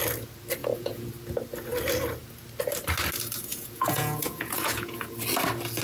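Tape runner rasping as it lays adhesive on a strip of cardstock, with crackles and clicks of paper being pressed down and handled, the sharpest near the end.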